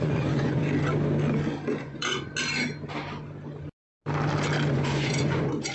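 Metal ladle scraping and clinking against a cooking pot while stirring milky talbina, with a steady low hum underneath. The sound cuts out briefly twice.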